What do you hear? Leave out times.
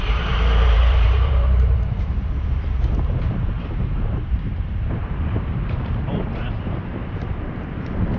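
Wind buffeting the microphone of a bicycle-mounted action camera while riding, with steady road rumble.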